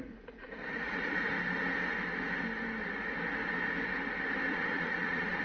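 A steady hissing noise, static-like with a held high tone in it, sets in about half a second in and runs on unchanged.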